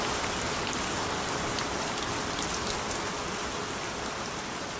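Steady rain, an even hiss with single drops standing out now and then, slowly fading out. A faint steady tone sits underneath.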